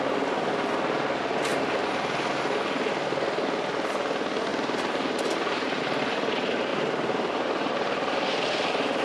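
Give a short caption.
Helicopter flying past, its rotor blades beating rapidly and its engine running steadily at an even, loud level.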